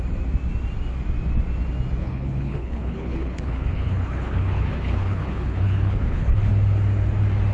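Aircraft engines running on an airport taxiway: a steady low drone that grows louder about two-thirds of the way through.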